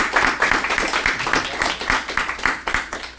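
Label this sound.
applause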